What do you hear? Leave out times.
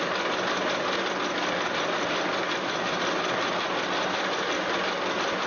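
SXA55 CNC H-beam bevelling machine cutting a bevel along the edge of a steel beam.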